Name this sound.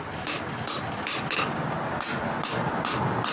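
hammer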